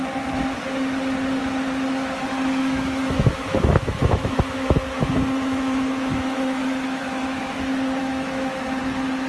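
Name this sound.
electric fan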